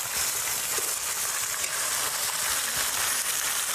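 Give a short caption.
Hot cooking oil sizzling and crackling steadily in a pan, heating for frying chicken, with a constant run of small pops.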